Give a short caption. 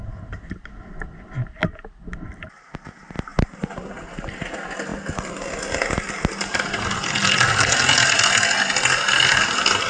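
Underwater sounds picked up by a submerged camera: scattered clicks and knocks.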